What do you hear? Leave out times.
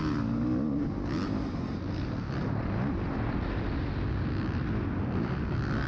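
Motocross bike engine, heard from on the bike, revving up and falling back again and again as it is ridden hard around a dirt track.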